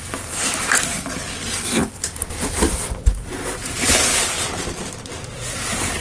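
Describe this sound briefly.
Cardboard shipping box being opened by hand.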